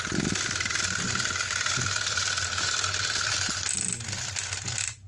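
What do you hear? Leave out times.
Battery-powered Thomas & Friends toy engines running their motors, whirring with clicking and rattling gears as two engines push against each other on plastic track.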